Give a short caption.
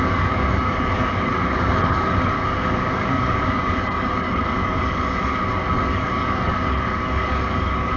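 Partly derestricted 50 cc Motobi BS1 scooter engine running at a steady cruise around 63 km/h, a constant high engine tone with no change in revs, over a low rushing of wind and road noise.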